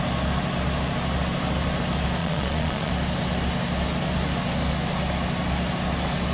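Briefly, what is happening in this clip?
Helicopter engine and rotor drone, steady, with a low, even pulsing hum underneath.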